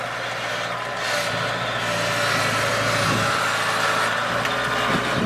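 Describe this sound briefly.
Kubota DC-70 Plus rice combine harvester running steadily as the tracked machine drives past.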